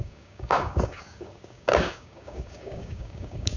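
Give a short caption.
Plastic MC4 solar-panel connectors being handled and pushed together by hand: irregular clicks and knocks of hard plastic, with a few sharper clicks as the locking connectors snap home.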